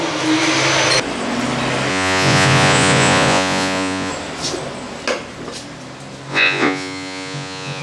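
A steady noisy sound with a low hum fills the first half and fades, then a few sharp wooden knocks as pine boards are set down on a wooden workbench.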